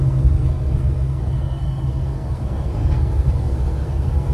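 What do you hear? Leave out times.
VDL DB250LF double-decker bus's diesel engine and driveline running steadily under way, heard from inside the passenger saloon.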